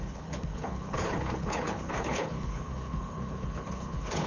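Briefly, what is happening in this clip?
Tracked excavator's diesel engine running steadily while its bucket digs into and scrapes soil and stones.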